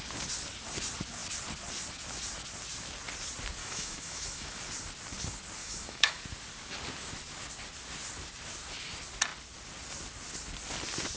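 Chalkboard eraser rubbing across a blackboard in repeated wiping strokes, with two sharp clicks, about six seconds and nine and a half seconds in.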